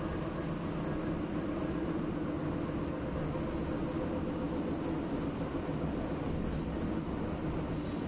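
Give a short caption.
Interior of an EN57 electric multiple unit's motor car running at speed: a steady hum from the traction motors and gearing over the rumble of wheels on the rails.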